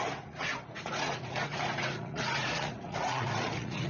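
Repeated rough scraping and rubbing strokes of a hand tool working cement on a concrete sink counter that is being tiled. The strokes are irregular, about one or two a second.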